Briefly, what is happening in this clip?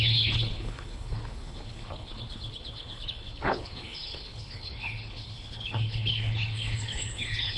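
Woodland songbirds singing and chirping in three spells.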